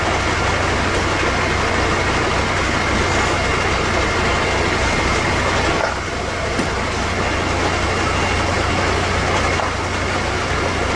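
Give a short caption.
Fire engine's diesel engine running steadily at high idle to drive its pump for the hoses.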